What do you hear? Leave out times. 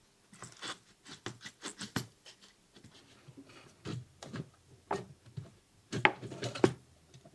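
Irregular light clicks, taps and rubbing from hands working small metal hardware and hookup wires: nuts and washers taken off mounting bolts, wires fed into a metal amplifier chassis, a nut driven home with a socket driver. Short quiet gaps fall between the handling noises.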